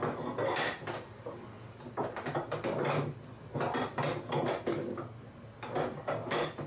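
Irregular wooden clacks and knocks from working an inset tail vise: the wooden handle is turned to close the jaws, clamping a board against a bridge piece set between oak bench dogs.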